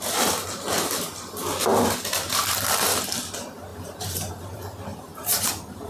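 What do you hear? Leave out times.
Plastic accessory bags crinkling and rustling as bagged cables are picked up and handled.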